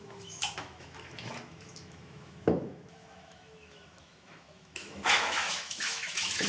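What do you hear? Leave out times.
A few light handling knocks and one sharp knock.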